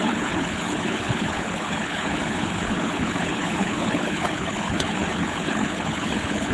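Steady, even rushing noise, like a running machine or airflow in the room, with a few faint soft ticks.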